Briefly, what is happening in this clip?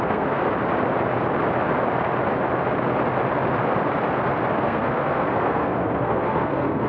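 Steady, unbroken rumbling noise of a moving vehicle, with wind buffeting the microphone.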